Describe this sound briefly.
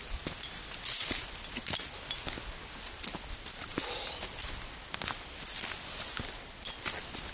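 Irregular footsteps and rustling of someone walking a rocky, leaf-covered mountain path, many short uneven clicks over a steady hiss.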